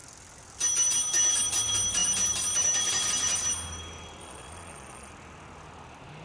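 Bicycle bell ringing in a rapid trill for about three seconds, starting about a second in and then fading, over a faint, steady low background rumble.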